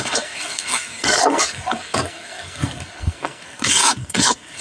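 A spatula stirring and scraping spice masala frying in oil in a metal kadhai, with a steady sizzle under irregular scrapes against the pan. The ground onion-and-spice paste is frying with freshly added turmeric and salt.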